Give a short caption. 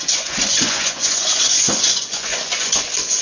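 A metal spoon stirring and scraping a thick, grainy mixture of sugar, cocoa, butter and milk in a metal pot, with irregular scrapes and clinks of spoon on pot.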